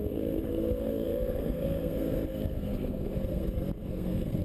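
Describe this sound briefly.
BMW 650GS motorcycle engine running under load through the bends.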